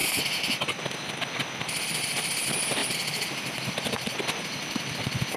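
Scattered knocks and rustles of wooden poles and bark being handled and set down among logs, with a quick cluster of sharp knocks near the end, over a steady high hiss.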